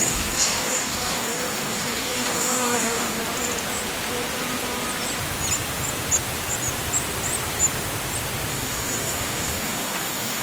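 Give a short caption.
Red-browed finches giving short, very high, thin calls, scattered through.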